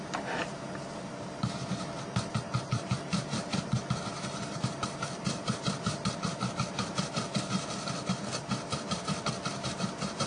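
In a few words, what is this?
brush scrubbing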